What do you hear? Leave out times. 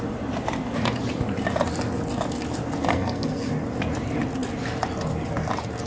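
Golden retriever nibbling and chewing kernels off an ear of corn on the cob, with irregular small crunches and clicks of teeth on the cob.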